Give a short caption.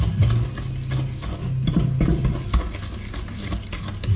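A large spoon beating softened butter and caster sugar by hand in a glass mixing bowl: a continuous run of scraping and knocking against the glass.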